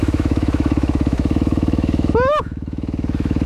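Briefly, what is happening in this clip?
Yamaha WR450F's single-cylinder four-stroke engine running at low revs as the dirt bike is ridden through a flooded, muddy trail.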